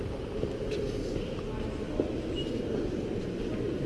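Indistinct murmur of other visitors' voices over a steady low hum in a large museum gallery hall.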